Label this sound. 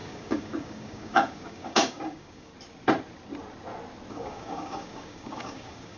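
sewing machine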